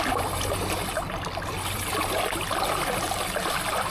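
Small waves lapping and trickling against the rocks at the water's edge, an irregular wash with many small splashy ticks.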